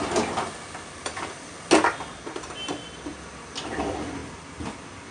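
Scattered soft ticks and small pops, with one sharper click about one and a half seconds in, from a pressure cooker of carrot masala and freshly added water heating on a gas burner.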